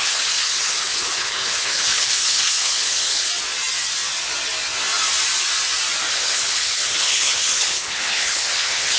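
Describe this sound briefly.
JNR Class C11 steam tank locomotive blowing off steam: a loud, steady hiss that starts abruptly.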